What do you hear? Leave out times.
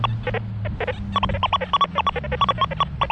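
Metal detector audio chattering rapidly over ground thick with iron.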